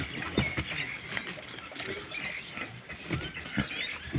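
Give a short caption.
Hands rummaging through chopped maize silage in an opened plastic silage bag: irregular rustling and crackling of the dry stalks and leaves and the bag's plastic.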